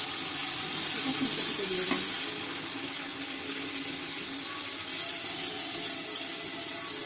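Wet spice paste (masala) sizzling in hot oil in a wok as it is fried and stirred, a loud steady hiss that slowly dies down.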